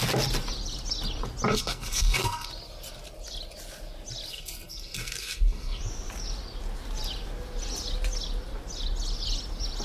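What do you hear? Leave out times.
Small birds chirping over and over.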